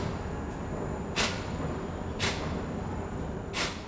another escalator at the Kaponiera underpass in the center of Poznan. this escalator makes some really nasty metalic, grinding clashes. (roland r-07)